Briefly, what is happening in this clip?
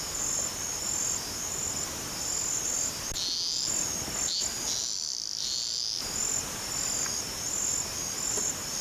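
A steady, high-pitched, pulsing chorus of calling animals.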